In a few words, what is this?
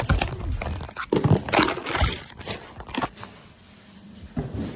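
handling noise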